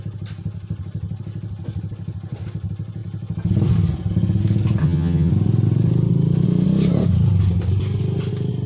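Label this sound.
engine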